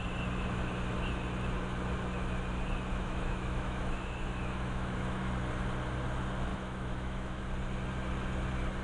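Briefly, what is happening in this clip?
A 1980s Honda motorcycle's engine running at a steady cruise, holding an even note throughout, over road and traffic noise.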